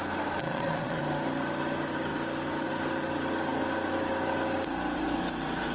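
Scroll saw running steadily as it cuts the teeth of a small wooden gear; its low hum shifts about half a second in and again about four and a half seconds in.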